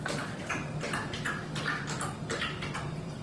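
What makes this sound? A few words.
clicks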